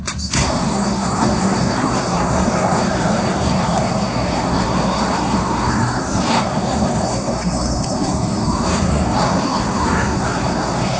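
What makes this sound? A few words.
torch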